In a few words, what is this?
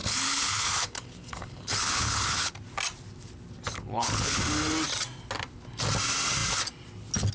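drill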